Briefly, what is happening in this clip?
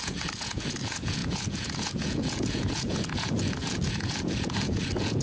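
Wooden bow drill in use: the bow sawing back and forth in steady strokes while the spindle grinds against the wooden hearth board, burning in the starting hole for a friction fire.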